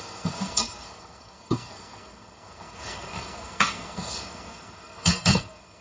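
A cooking utensil knocking and scraping against a frying pan while vegetables are stir-fried, giving several sharp clacks and a quick double clack near the end.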